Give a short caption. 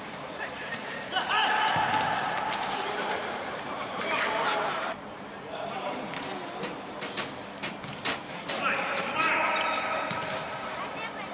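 A futsal ball being kicked and bouncing on a hard indoor court, many sharp knocks scattered through, with players' voices calling out at several points.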